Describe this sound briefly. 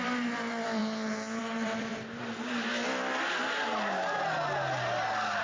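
Lada saloon rally cars' four-cylinder engines revving hard through bends, the pitch climbing and dropping again and again with gear changes and lifts off the throttle.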